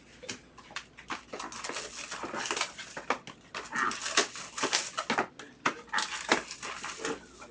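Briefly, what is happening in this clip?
Shrink-wrapped trading-card boxes being handled: plastic wrap crinkling, cardboard rubbing, and many short knocks and clicks as boxes are moved and set down.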